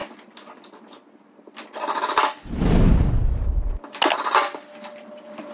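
Makita cordless impact driver, backed down to a slow speed, running for just over a second about two and a half seconds in as it drives a screw through a blind mounting bracket into wooden window trim. Sharp clicks and clatter come just before and after it.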